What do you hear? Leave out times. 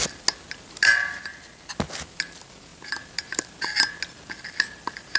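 Light metal clicks and scrapes as a feeler gauge is worked between the clutch plates and snap ring of a TH350 transmission clutch drum, checking clutch-pack clearance.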